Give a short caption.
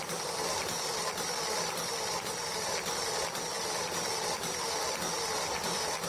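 ET1 model white-gas engine running free with no generator load: a steady, evenly repeating mechanical clatter.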